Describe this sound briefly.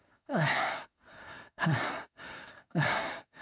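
A man sighing and grunting. One long sigh falls in pitch.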